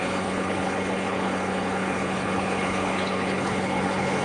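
Steady low mechanical hum with a constant drone and a wash of noise over it, unchanging throughout.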